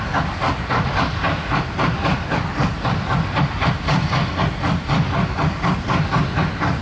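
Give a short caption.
Two Victorian Railways K class 2-8-0 steam locomotives, K190 and K153, double-heading a train away from a stand. Their exhaust beats quicken and grow louder as the train gathers speed and comes closer, over a steady hiss of steam.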